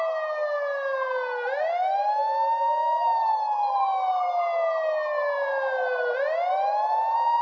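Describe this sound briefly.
Police siren wailing.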